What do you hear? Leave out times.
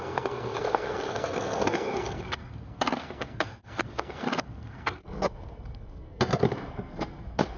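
Skateboard wheels rolling on concrete, with repeated sharp clacks and impacts of the board against the ground.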